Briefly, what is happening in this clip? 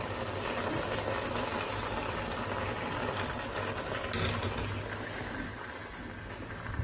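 Rice and chopped onions in oil and water bubbling and sizzling in a hot frying pan.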